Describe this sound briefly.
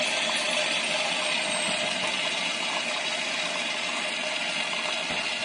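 Electric hot-water dispenser in a train car running as it fills a mug with hot water: a loud, steady mechanical hum with a rushing hiss.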